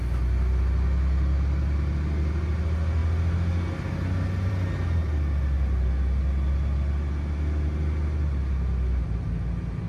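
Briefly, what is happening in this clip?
Dennis Trident double-decker bus engine heard from inside the saloon, pulling away from a stop and revving loud.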